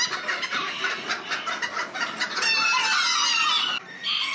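Miniature kikiriki chickens in rows of wire cages, calling and clucking over one another. A rooster gives one long, falling crow a little past the middle.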